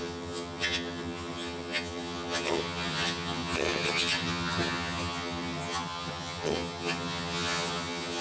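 Screwdriver and hands working at the anti-roll bar bushings on a car's front lower control arm, making scattered sharp metal clicks and knocks, with a quick run of three about four seconds in.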